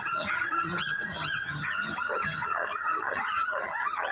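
Many harnessed sled dogs yipping, barking and whining at once in a dense, continuous chorus of short rising-and-falling calls: the excited clamour of teams waiting at a race start.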